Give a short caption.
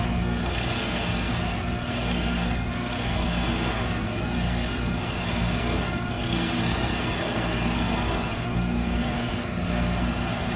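Wood lathe spinning a sugar maple pen blank while a hand-held turning tool cuts into it, the shavings hissing off the wood over a steady motor hum.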